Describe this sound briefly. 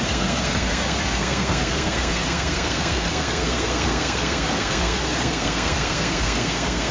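Small waterfall pouring into a rock pool: a steady, loud rush of falling and splashing water.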